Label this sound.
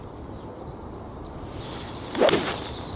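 golf club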